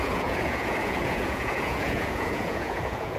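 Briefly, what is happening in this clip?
Dutch NS double-deck electric passenger train passing through at speed.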